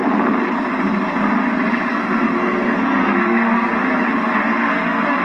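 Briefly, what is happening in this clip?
Steady engine and rotor noise of a helicopter in flight from a film soundtrack, heard through a small CRT television speaker playing a VHS tape.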